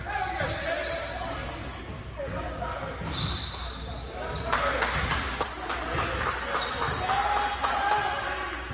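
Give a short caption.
Basketball dribbled and bouncing on a hardwood gym floor during a game, with several brief high sneaker squeaks and players' voices, echoing in a large hall.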